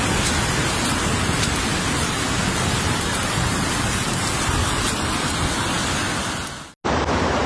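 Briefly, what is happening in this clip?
Steady rushing noise of fast-flowing floodwater mixed with heavy rain.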